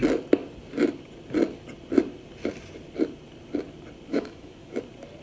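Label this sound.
chewing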